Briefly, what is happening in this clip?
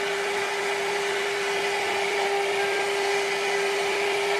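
CNC router spindle running at a steady high speed with a constant whine while its carving bit cuts a floral relief into a wooden door panel, with steady hissing cutting noise.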